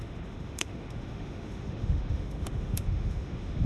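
Wind buffeting the microphone in a low rumble, with a few sharp pops from a wood campfire burning under a grill, the loudest about a second in and two more near the end.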